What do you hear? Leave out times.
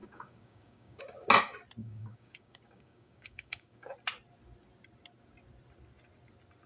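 Plastic clicks and scrapes of a small toy diesel locomotive being taken apart by hand, with small screws being worked out. The clicks come at irregular intervals with a few longer scraping bursts.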